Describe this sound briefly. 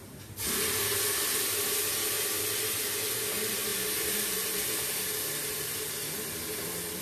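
Loud sizzling hiss as cooked beans are tipped into onion and garlic browning in hot olive oil.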